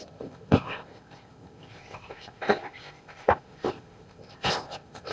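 Mostly quiet, with a few faint, scattered knocks and scrapes from handling a clear plastic mixing cup and wooden stir stick; the sharpest knock comes about half a second in.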